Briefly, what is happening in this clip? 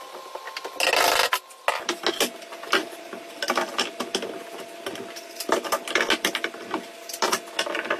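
Sharp knocks and clicks of wooden boards, dowels, clamps and tools being handled during a glue-up of a natural-wood panel, denser in the last part.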